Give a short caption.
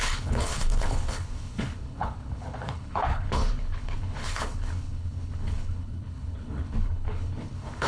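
Irregular clicks, taps and knocks as a metal Upper Deck The Cup hockey card tin is opened by hand and its lid and cards are lifted out and set down on a glass counter.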